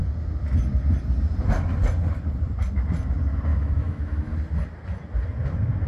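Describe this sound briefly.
Bombardier Flexity 2 tram pulling away from a stop and passing close by: a low rumble, with a run of sharp clicks as it goes past.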